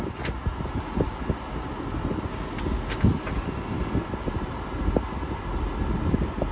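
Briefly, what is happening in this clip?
The 6.4 Power Stroke V8 turbo-diesel of a 2008 Ford F550 running, heard from inside the cab as a steady low rumble with scattered small knocks and rattles.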